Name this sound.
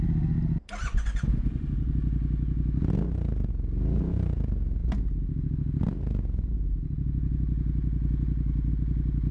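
motorcycle exhaust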